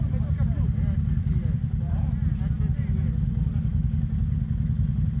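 Quad bike (ATV) engine running steadily at low revs while the machine sits bogged in deep mud, a continuous low rumble.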